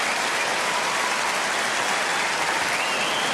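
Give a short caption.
Audience applauding, a steady wash of clapping that greets the magic trick's finish.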